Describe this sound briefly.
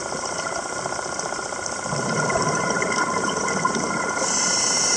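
Scuba diver breathing through a regulator, heard underwater through a camera housing.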